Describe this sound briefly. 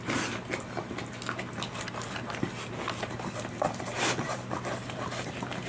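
Welsh corgis licking a plate clean after a meal of saury fish: irregular wet licks, smacks and small clicks of tongue and plate. A low steady hum lies underneath.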